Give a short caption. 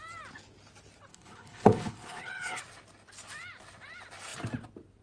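Tiny kitten mewing.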